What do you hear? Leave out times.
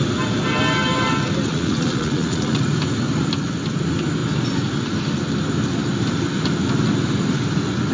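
Oil sizzling steadily as vegetable rolls deep-fry in a large wok, under a continuous low rumble of street traffic.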